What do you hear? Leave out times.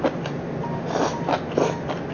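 Close-up eating sounds of malatang noodles being slurped and chewed.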